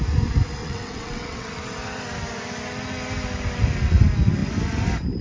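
Small folding quadcopter drone's propellers whining steadily while it is held in the hand; the whine dips slightly in pitch, then cuts off abruptly about five seconds in as the motors stop. Wind rumbles on the microphone in gusts.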